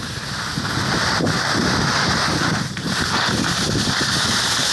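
Wind rushing over the microphone of a camera carried by a moving skier, mixed with skis scraping and hissing over the snow, dipping briefly about three seconds in.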